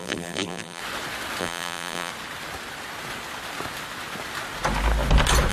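Two light clinks of tableware, then a faint steady hiss of rain after about a second. Near the end a door opens with a few knocks and a low thud.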